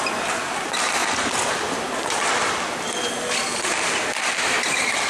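Badminton rally: a few sharp cracks of rackets hitting the shuttlecock, the loudest about two-thirds of the way through, over a steady background murmur of voices and noise in a large sports hall.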